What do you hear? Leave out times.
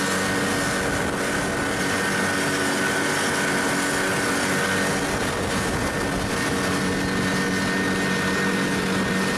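Snowmobile engine running steadily at cruising speed, heard from the rider's seat, with a continuous rushing hiss of the track and snow underneath.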